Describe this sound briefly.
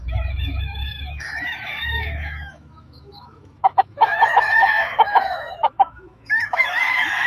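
Roosters crowing again and again, about seven crows one after another with short pauses between them.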